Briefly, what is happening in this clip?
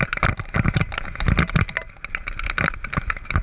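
Mountain bike clattering and rattling over a rough dirt singletrack on a downhill run, a dense, irregular stream of knocks and jolts over steady rushing noise.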